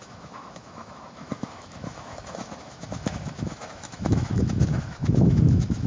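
Horse cantering on a sand arena: dull hoofbeats, faint at first, growing much louder about four seconds in as the horse comes nearer.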